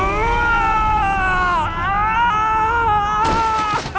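An anime character's long, high scream of pain after a whip-like open-hand slap to the back. The scream is held, breaks off briefly near the middle, then goes on, with a sharp crack near the end.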